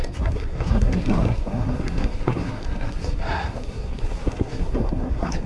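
Wind buffeting the microphone over the rumble of a Cube Stereo mountain bike's tyres on a dirt trail, with frequent rattles and knocks from the bike over bumps.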